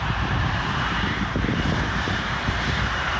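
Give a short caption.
Jet airliner engines running steadily close by, a continuous rushing noise with a thin high whine held on one pitch. Wind buffets the microphone in low gusts.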